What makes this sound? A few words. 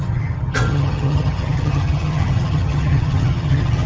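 vehicle engine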